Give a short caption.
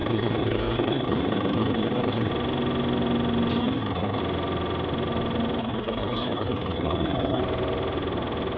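Transit bus's Cummins ISL six-cylinder diesel engine running steadily, its pitch drifting up and down.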